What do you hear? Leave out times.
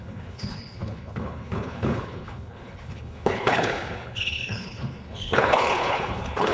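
Squash rally: the ball smacking repeatedly off rackets and the court walls, each hit echoing in the enclosed court, mixed with short high squeaks of court shoes on the wooden floor.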